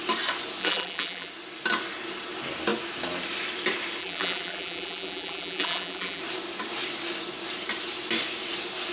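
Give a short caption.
Chicken intestines, garlic and ground chili sizzling and frying in a stainless steel pan, stirred with a metal spoon that clinks and scrapes against the pan.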